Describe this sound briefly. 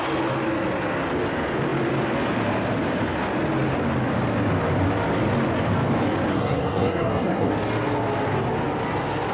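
A pack of dirt-track modified race cars racing, several V8 engines running at once and rising and falling in pitch as the cars rev through the turns and pass by.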